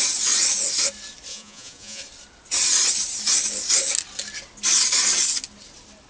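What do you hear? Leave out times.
Aerosol spray-paint can hissing in repeated bursts as flower pots are sprayed.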